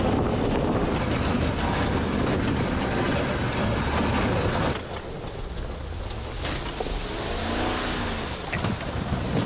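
Ram 2500 pickup pushing deep snow with a Hiniker V-plow: the truck's engine running under load, with the rumble and hiss of the blade shoving snow, loudest in the first half. After a change about four and a half seconds in, the engine is heard less loudly, its note rising and falling a few times.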